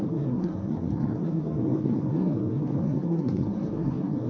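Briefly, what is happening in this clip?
Steady roar of a Boeing 737-800's CFM56 turbofan engines and the rushing airflow, heard inside the passenger cabin during the climb after takeoff.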